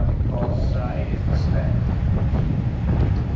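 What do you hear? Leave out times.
Wind buffeting the microphone on the open deck of a moving river tour boat: a steady low rumble with the rush of the boat's wash on the water underneath.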